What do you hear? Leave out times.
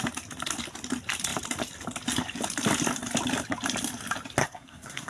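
Hands splashing and sloshing in shallow muddy pond water while groping through the mud for fish.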